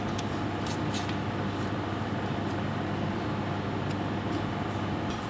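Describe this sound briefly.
Steady hum of a professional kitchen's ventilation, with light clicks and scrapes of a knife spreading fresh goat cheese onto crisp toasted bread slices.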